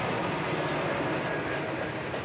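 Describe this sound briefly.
Diesel freight train passing close by.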